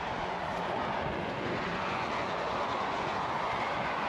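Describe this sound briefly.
Engine noise of vehicles passing on a mountain pass road: a steady drone with a slowly shifting pitch, gradually fading.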